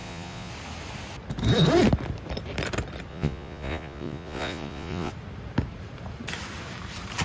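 Tent zipper being worked by hand: a loud rasping pull about one and a half seconds in, then a run of shorter rasps.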